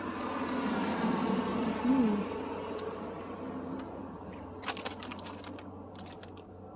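A passing vehicle's noise swells over the first two seconds and slowly fades. About five seconds in, a foil snack bag crinkles in a short run of sharp clicks as it is handled.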